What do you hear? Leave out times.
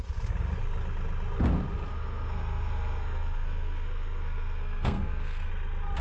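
Empty plastic IBC totes in metal cages being shoved across snowy, muddy ground.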